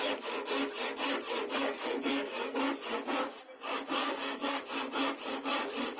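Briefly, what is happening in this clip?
Handsaw cutting through a wooden board in quick, steady back-and-forth strokes.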